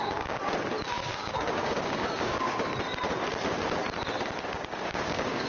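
Strings of firecrackers going off in a dense, continuous crackle that does not let up.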